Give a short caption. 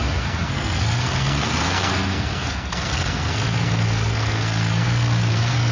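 Demolition derby vans and pickup trucks with their engines revving hard.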